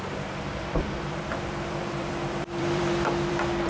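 Steady mechanical hum with no speech. A higher steady tone joins it about a second in, just after a single sharp click. The background grows louder past the halfway point, with a few light ticks near the end.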